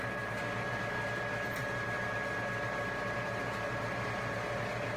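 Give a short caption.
Supermax YC-2VAS vertical milling machine running steadily, a constant motor hum under a high whine that shifts slightly in pitch a few times.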